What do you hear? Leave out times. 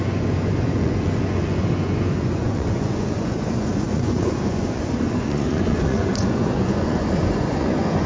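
Steady road noise heard from inside a moving taxi at expressway speed.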